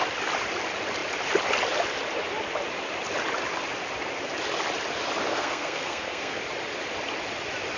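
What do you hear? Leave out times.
Sea surf on a beach: a steady rush of waves.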